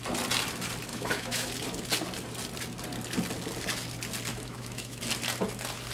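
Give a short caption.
Boxer puppies scuffling over a toy on a tile floor: a busy run of claw clicks, scratches and chewing scuffs.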